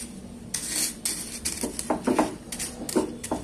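Wooden spatula stirring vermicelli in a nonstick pan of hot water, with a series of short scrapes and knocks against the pan beginning about half a second in.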